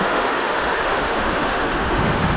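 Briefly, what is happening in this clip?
Lake water lapping and sloshing right at the microphone of a camera held just above the surface, a steady watery rush.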